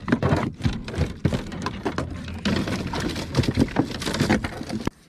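Irregular knocking, slapping and pattering on a plastic fishing kayak's deck where a freshly landed striped bass lies, the sound of the catch being handled on board. It cuts off suddenly near the end.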